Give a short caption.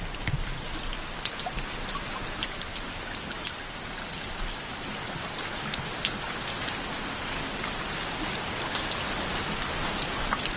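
Steady rain: an even hiss with many small drop ticks.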